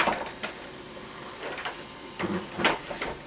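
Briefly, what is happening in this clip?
Roborock S5 Max robot vacuum moving on its own: small motors whirring in short stop-start bursts with clicks.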